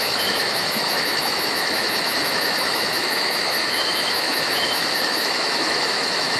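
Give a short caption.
Tropical forest insects chirring steadily.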